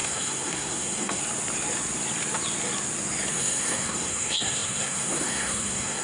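Steady high-pitched drone of insects, with a couple of short bird chirps, one about four and a half seconds in.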